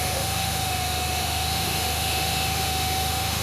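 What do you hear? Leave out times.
Chainsaw cutting a fallen tree across a trail, over a steady low engine drone.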